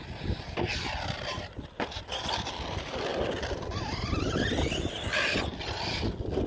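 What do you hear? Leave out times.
Electric RC basher with a Surpass Hobby 4076 2000 Kv brushless motor running on grass and dirt, its motor and gearing whining and gliding up and down in pitch with the throttle.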